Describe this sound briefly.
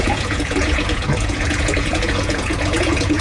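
Steady running and splashing water in a plastic koi tub, even and unbroken.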